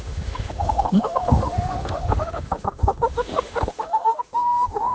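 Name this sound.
chicken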